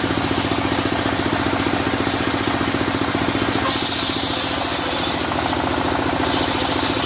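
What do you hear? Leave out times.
Engine of a portable circular sawmill running steadily with a hard, knocking beat. A higher rasping hiss comes and goes several times as the blade cuts through red sengon wood.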